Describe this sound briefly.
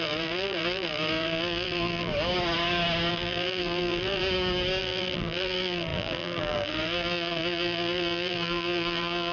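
100cc two-stroke motocross bike engine under hard riding, its pitch climbing as the throttle opens and falling as it backs off, over and over.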